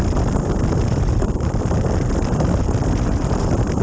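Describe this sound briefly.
Steady wind rush buffeting the microphone of a camera on a motorcycle at road speed, with the engine and tyres running underneath.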